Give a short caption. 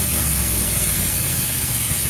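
Wood-Mizer LT15 band sawmill's engine running steadily under load as the band blade cuts through an ash log.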